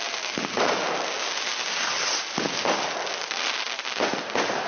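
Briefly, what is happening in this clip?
Fireworks firing in quick succession.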